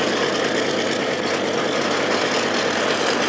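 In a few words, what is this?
aircraft engine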